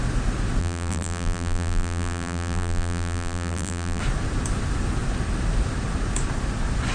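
Computer mouse clicking now and then, about eight clicks, several in quick pairs, over a steady background hiss.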